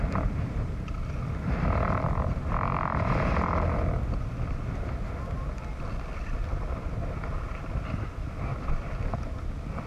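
Wind buffeting the microphone of a body-worn camera on a skier moving downhill, with the hiss of skis sliding on snow, louder for a couple of seconds early in the middle. A single sharp knock near the end.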